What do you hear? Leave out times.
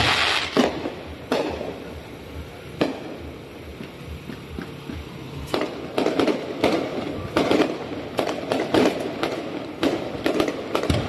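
Aerial fireworks shells bursting overhead.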